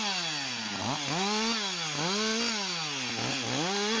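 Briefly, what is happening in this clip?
Husqvarna 560 XP two-stroke chainsaw cutting spruce logs.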